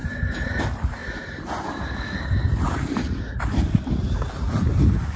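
Wind rumbling on the microphone outdoors, with a few faint footsteps on frosty ground.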